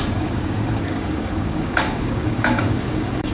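A metal ladle clicking lightly against a stainless steel pot three times as the syrup is stirred, over a steady low background rush.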